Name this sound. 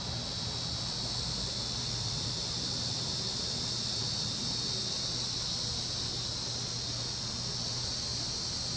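cicadas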